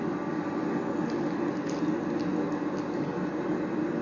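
A steady low hum, with a few faint light clicks over it.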